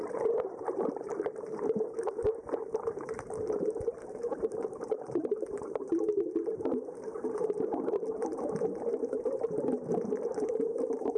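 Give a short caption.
Muffled underwater noise from a camera beneath the surface: a steady low hum full of crackling and bubbling.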